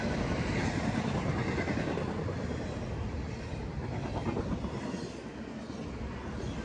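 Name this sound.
freight train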